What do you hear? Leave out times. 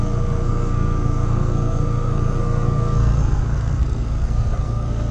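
Outdoor unit of a Trane XR-series heat pump running in heat mode, its fan and compressor giving a steady low hum under a steady high tone.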